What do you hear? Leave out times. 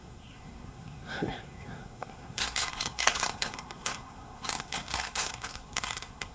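Footsteps crunching and shuffling on dry leaves and broken debris on a bare floor.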